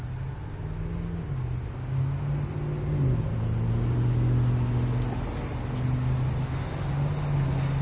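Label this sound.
engine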